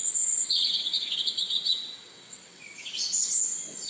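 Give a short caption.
Small garden songbirds chirping and twittering, faint, in three bouts of quick high calls with short quiet gaps between.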